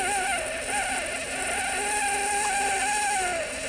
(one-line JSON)
{"title": "All. Jules Guesde, Toulouse, France - Turbine qui couine", "date": "2022-09-05 10:33:00", "description": "Quand ça coince, ça couine. Voici le son d'une turbine de fontaine obstruer par des feuilles. Un son cocasse !\nEnregistré avec:\nNeumann KM184 ORTF\nZoomF6", "latitude": "43.59", "longitude": "1.45", "altitude": "149", "timezone": "Europe/Paris"}